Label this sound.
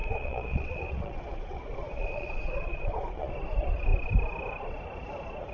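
cricket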